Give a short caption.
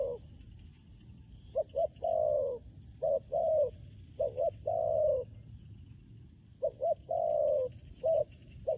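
Spotted dove cooing over and over.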